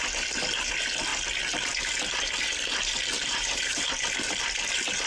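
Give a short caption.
A thin stream of water pouring from the dispenser tap of an 18.9-litre plastic water bottle into a cast-iron pot full of chopped duck, potatoes and mushrooms. It makes a steady splashing and trickling as the pot fills.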